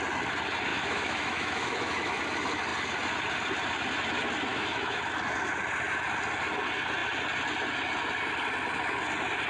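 Portable engine-driven corn sheller running steadily under load as dried corn cobs are fed in and shelled, a dense mechanical clatter over the small engine's fast beat. It cuts off abruptly at the end.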